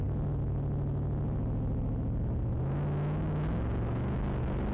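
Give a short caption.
Off-road vehicle's engine heard from inside the cabin, working hard as it drives up a sand dune.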